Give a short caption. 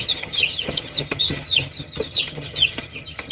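A flock of young chickens peeping without pause: many short, high, falling chirps overlapping one another, with light taps of beaks pecking.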